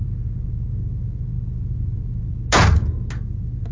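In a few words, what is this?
pistol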